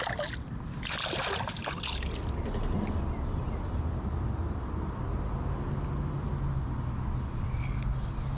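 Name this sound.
water splash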